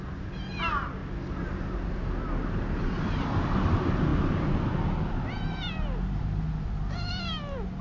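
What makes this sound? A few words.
cat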